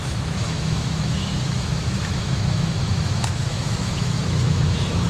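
Steady low rumble under an even hiss of outdoor noise, with a few faint ticks.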